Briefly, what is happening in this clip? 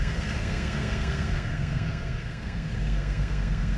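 Citroën Dyane 6's small air-cooled flat-twin engine running under way, heard from inside the cabin along with road noise.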